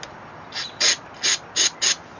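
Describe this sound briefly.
Aerosol can of starting fluid (ether) sprayed in five short spurts, the first one weaker, into the carburetor intake of a two-stroke backpack blower that won't start. This is a test of whether the engine will pop when given fuel directly.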